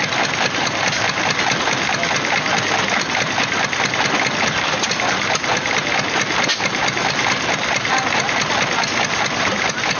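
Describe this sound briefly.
Vintage Cushman stationary gas engine running steadily with a fast, even exhaust beat.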